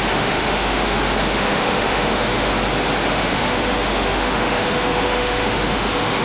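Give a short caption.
Roller flour mill plant running: a loud, steady machinery roar with a faint steady hum.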